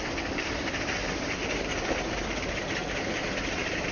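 Steady rushing noise with no distinct events, at about the same loudness throughout.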